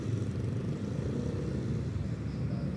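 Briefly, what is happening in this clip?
Motor scooters and small cars crossing in slow, bunched traffic, their engines idling and pulling away in a steady low rumble.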